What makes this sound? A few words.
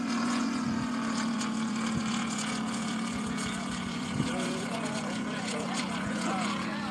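aircraft engine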